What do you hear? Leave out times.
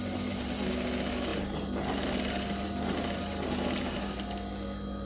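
Industrial sewing machine running, stitching a seam through fabric.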